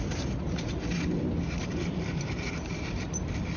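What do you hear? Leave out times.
Paper rustling and lump charcoal clinking and scraping as a paper bag is tucked in among the coals of a charcoal grill to light it: scattered light clicks and scrapes over a steady low background rumble.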